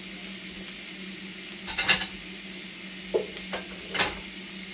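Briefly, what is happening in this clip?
T-bone steak sizzling steadily as it sears in a hot ribbed cast iron grill pan.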